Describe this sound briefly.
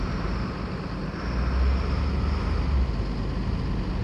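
Road traffic noise: a steady low rumble.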